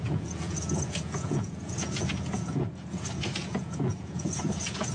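Inside a car's cabin: a steady low road-and-engine rumble from the moving car, with irregular light ticks and taps over it.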